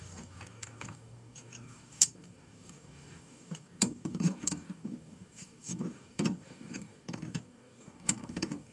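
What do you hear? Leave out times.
Tongue-and-groove pliers gripping and turning the coupling nut of a braided stainless toilet supply line on its shut-off valve.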